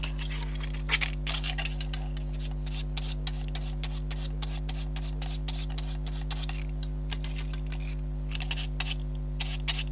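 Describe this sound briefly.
Stiff-bristled brush dabbing and scratching texture paste onto kraft paper, in several bursts of quick scratchy strokes, over a steady low electrical hum.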